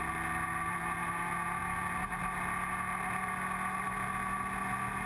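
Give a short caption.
IAME Leopard 125cc two-stroke kart engine running at high revs, holding steady.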